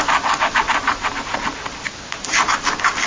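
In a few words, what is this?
scratch card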